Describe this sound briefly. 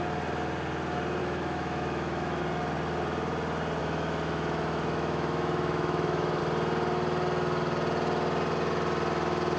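Engine of an MHU-83 weapons-loader lift truck running steadily at idle-like speed.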